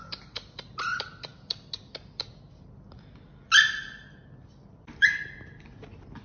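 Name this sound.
pet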